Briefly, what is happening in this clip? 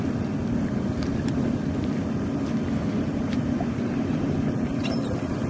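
A steady low mechanical hum under an even hiss.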